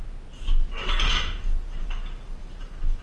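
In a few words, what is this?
kick impact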